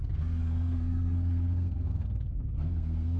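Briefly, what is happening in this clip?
Modified Dacia 1310's four-cylinder petrol engine heard from inside the cabin while driving, its pitch dropping and climbing as it is shifted through the gears and accelerated again.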